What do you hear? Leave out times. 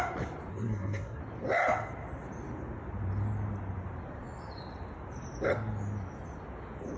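A dog barking.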